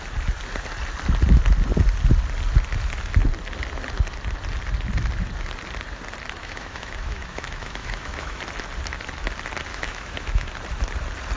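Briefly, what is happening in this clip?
Rain pattering steadily on an umbrella, many small drop ticks over a steady hiss.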